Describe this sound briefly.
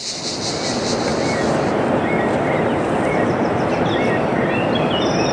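Steady rushing of waterfalls pouring into a lake.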